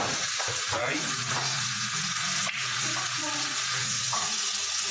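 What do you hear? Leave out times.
Sliced wild pork and aromatics sizzling in a hot stainless steel wok while a metal spatula stirs them, with a few sharp ticks of the spatula against the pan.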